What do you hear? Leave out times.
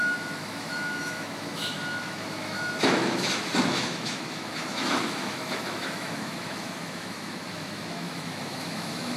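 Kobelco hydraulic excavator's diesel engine running steadily as it digs and loads a dump truck.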